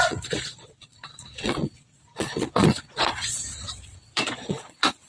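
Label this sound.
rooster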